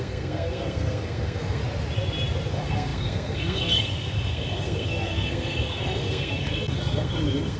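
Outdoor street ambience: indistinct voices talking over a steady low traffic rumble, with high thin tones sounding through the second half.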